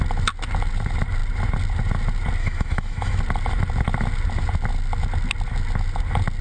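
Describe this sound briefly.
A vehicle driving along a rough forest track: a steady, low, noisy engine-and-road rumble, broken by a few brief clicks.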